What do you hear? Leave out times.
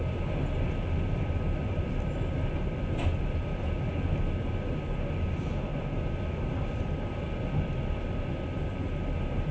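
Passenger train carriage running along the rails, a steady low rumble heard from inside the carriage.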